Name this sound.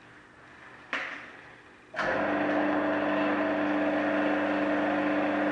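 lathe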